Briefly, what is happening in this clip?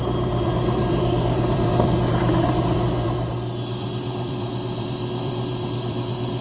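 Table saw started up and cutting through a sheet of MDF: the motor comes up to speed.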